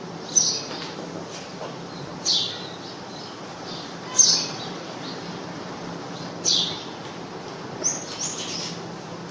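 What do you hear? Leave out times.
A small bird chirping repeatedly.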